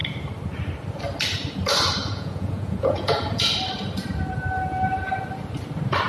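Scattered knocks and rustles of objects being handled, a handful of separate sharp sounds over a steady low room hum.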